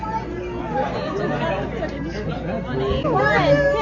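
Indistinct chatter of several people talking at once in a small crowd, growing louder with rising and falling voices near the end.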